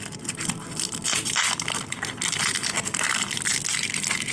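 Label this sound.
candy wrapper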